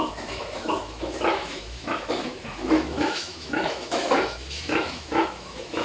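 Sow in a farrowing crate grunting, a steady run of short grunts about two or three a second.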